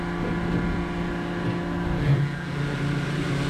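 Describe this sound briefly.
HiKOKI FAW110 high-pressure washer running steadily: the hum of its motor and pump under the hiss of the water jet spraying plastic fan units.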